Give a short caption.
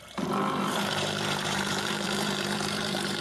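Nescafé Red Cup drink machine dispensing water into a glass.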